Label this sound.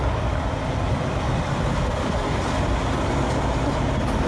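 machinery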